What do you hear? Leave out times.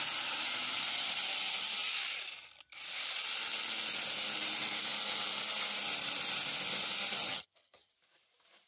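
Battery-powered mini chainsaw cutting through a green bamboo cane.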